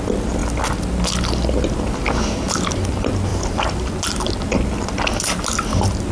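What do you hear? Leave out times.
Close-up eating sounds of a person sucking in and chewing green ribbon noodles: wet mouth smacks and clicks at irregular intervals.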